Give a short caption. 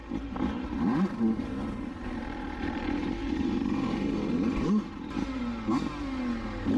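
Dirt bike engine revving up and down over and over as it is ridden through rough, muddy ground.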